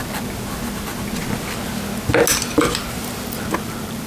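A quick cluster of light, sharp clinks of small tools against glass, a little over two seconds in. A fountain pen is being swapped for a paintbrush, which picks up ink from a small glass sample vial. Otherwise faint room tone with a low steady hum.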